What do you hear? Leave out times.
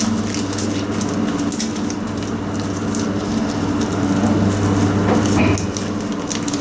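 Gloved hands pressing and smearing pide dough on baking paper: soft squishing with many short, crisp crackles of the paper, over a steady low hum.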